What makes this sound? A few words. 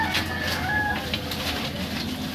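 rooster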